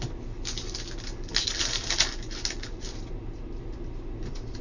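Trading cards being flipped and slid against each other in the hands, with a run of rustling swishes and light clicks starting about half a second in and lasting about two and a half seconds.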